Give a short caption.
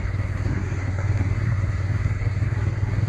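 Triumph T120 motorcycle's parallel-twin engine running steadily at cruising speed on the open road, with rushing air around the bike.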